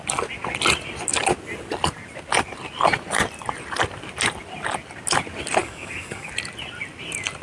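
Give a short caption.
A person eating boiled fish and rice by hand, chewing close to the microphone: many short, irregular mouth clicks and smacks as he bites and chews.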